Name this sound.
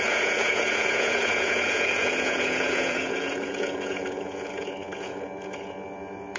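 coffee grinder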